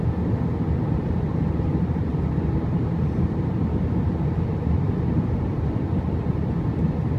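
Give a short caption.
Steady drone of jet engines and airflow inside the cabin of an Airbus A320 climbing after takeoff, heard by the wing.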